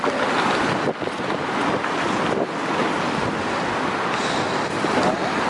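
Wind blowing across the camera microphone, a steady rushing noise.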